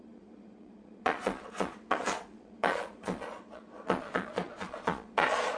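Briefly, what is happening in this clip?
Kitchen knife chopping onion and bell peppers finely on a plastic cutting board.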